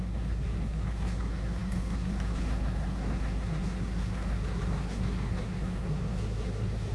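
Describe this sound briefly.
2014 BMW M5's twin-turbo V8 idling steadily.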